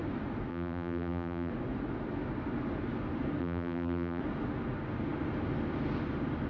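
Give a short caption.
Steady road and engine noise heard inside a car's cabin as it cruises at an even speed. It is a constant low rumble with no changes or distinct events.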